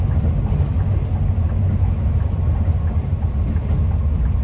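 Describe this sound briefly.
Steady low rumble of a Scania K310IB coach's rear-mounted diesel engine and tyres, heard from inside the cabin while it cruises on the highway.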